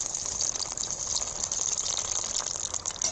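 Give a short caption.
Hot oil sizzling and crackling with many fine pops as gram-flour-battered potato pakoras deep-fry in a kadai over medium heat.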